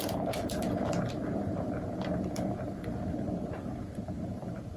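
Hand-spun turntable carrying a paint-covered canvas, its bearing running with a steady mechanical rumble that fades as the spin slows. A few light clicks come in the first second or so.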